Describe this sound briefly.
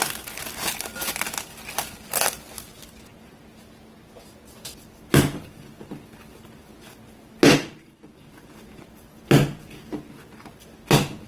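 Plastic cling film crinkling as it is pulled and stretched over a glass bowl of dough.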